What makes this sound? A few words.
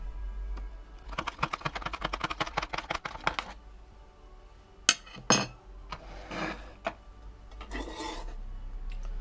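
spoon and mug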